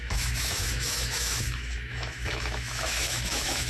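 Paper rustling and sliding as notebook pages and pieces of patterned paper are handled and turned, with a sharp tap about a third of a second in and a flurry of rustles near the end.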